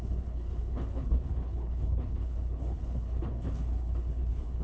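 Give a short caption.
Running noise inside the cabin of a JR West 287 series limited express electric train: a steady low rumble with irregular clicks of the wheels over rail joints.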